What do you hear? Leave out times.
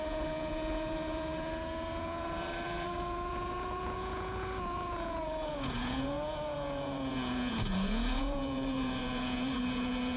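Formula Gloria single-seater's 1000 cc Yamaha engine heard from the cockpit. The revs climb slowly along a straight.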